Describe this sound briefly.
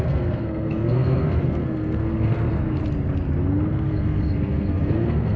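Can-Am Maverick X3 side-by-side engine running steadily while driving off-road, its pitch rising and falling briefly again and again with the throttle.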